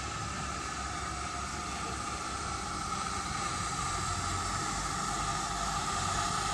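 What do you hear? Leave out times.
GWR 5101 Class Large Prairie 2-6-2 tank engine 4141 hissing steam as it draws slowly up close. The steady hiss grows louder throughout, with no clear exhaust beat.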